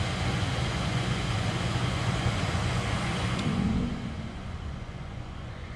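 VW Polo 9N heater blower motor running with a steady rush of air and a low rumble, the noise that made the dashboard vibrate. A little past halfway the fan-speed switch clicks and the blower drops to speed 1, after which it runs much quieter.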